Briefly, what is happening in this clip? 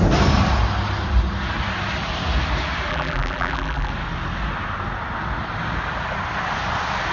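Road traffic: cars and SUVs driving past, a steady wash of tyre and engine noise with a low rumble.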